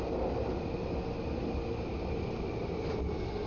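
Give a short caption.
Tokyu 8500 series subway train heard from inside the car, running loud through a tunnel and slowing into a station: a heavy rumble of wheels and running gear under a traction-motor whine that holds steady.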